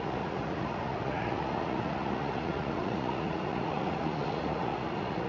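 Boeing 737-800's CFM56-7B turbofan engines running at taxi power as the airliner rolls slowly past: a steady, even jet noise.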